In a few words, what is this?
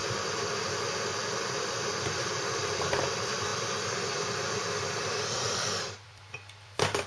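hammer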